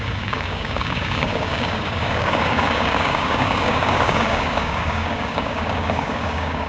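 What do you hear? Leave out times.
A car rolling over gravel past the camera, its tyres crunching on the loose stones.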